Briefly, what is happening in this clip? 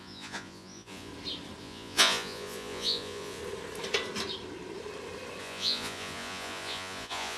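Shredded cabbage sizzling in a metal kadai. A metal spatula stirs it, scraping and knocking against the pan many times.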